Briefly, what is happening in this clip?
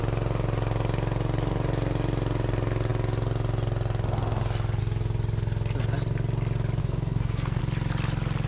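A small engine running steadily at an even speed throughout.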